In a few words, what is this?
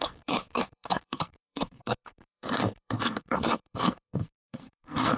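crunching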